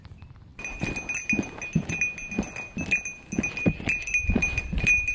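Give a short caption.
A small bell carried by a walking hiker, jingling with every step over the footsteps on a wooden boardwalk.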